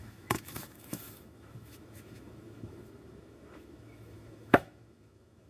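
Sharp knocks and clicks: three in quick succession in the first second or so, a few faint ticks after, and one much louder knock near the end.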